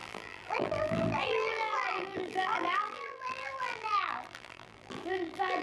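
Young children talking in high-pitched voices, with a short lull a little past the middle.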